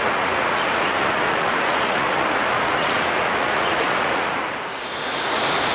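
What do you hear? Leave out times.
Steady hiss from a trail camera's microphone, with a thin high whine. There are no distinct animal calls or footsteps.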